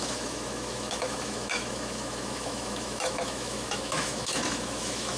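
Vegetables frying with a steady sizzle in a stainless steel pot as sliced tomatoes are scraped in off a plate with a metal spoon. The spoon clinks sharply against the plate and pot about ten times, and near the end the pot is stirred.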